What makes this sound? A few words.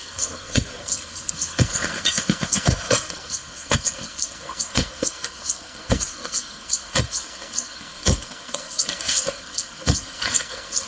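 digging tool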